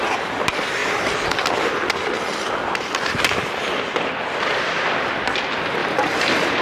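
Ice hockey practice: skate blades scraping and carving the ice, with frequent sharp clacks of sticks and pucks.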